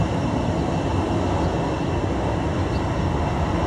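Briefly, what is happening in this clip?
Twin jet engines of a Boeing 737 running at taxi power as it moves onto the runway: a steady, loud rushing noise.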